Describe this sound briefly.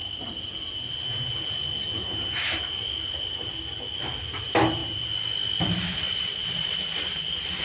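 KMZ passenger lift (2007).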